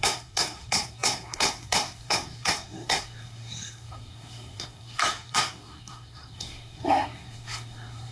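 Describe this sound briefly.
Metal cutlery tapping and clinking against ceramic bowls.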